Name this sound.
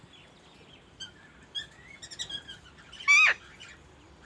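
parakeet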